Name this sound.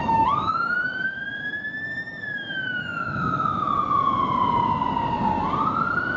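ambulance siren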